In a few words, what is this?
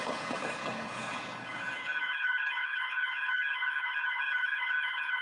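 level crossing bell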